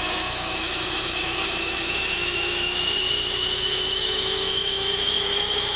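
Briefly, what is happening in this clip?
F-15 fighter's jet engines running on the ground.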